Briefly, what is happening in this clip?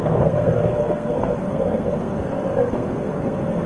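Fresh Breeze Monster paramotor engine running at low power, its pitch wavering slightly, over wind and rolling noise as the trike rolls out on grass.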